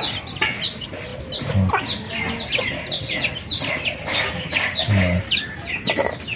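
Small birds chirping: many short, high calls, each falling in pitch, several a second. A few sharp clinks of a metal ladle against steel pots and plates come in between.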